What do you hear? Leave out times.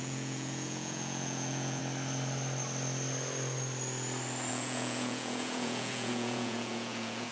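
Semi tractor's diesel engine pulling hard under full load as it drags a weight-transfer sled.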